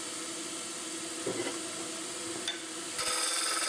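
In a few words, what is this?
wood lathe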